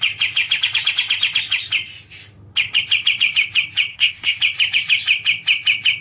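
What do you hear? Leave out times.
Kapas tembak songbird singing.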